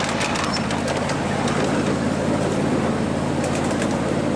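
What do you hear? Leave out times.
Ride-on miniature train running along its track.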